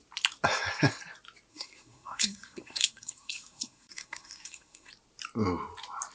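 Close-miked chewing of loaded tortilla-chip nachos: crunches and wet mouth sounds, loudest in a cluster about half a second in, then sparser crunches and smacks, picking up again near the end.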